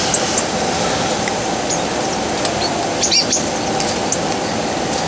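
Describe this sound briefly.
Short high bird chirps.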